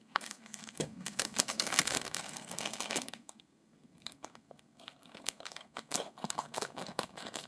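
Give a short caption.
Clear plastic packaging crinkling and rustling as hands unwrap a figure's parts, in two spells.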